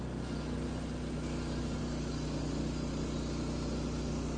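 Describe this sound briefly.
The gas engine of a Woodland Mills portable bandsaw mill runs steadily at low speed.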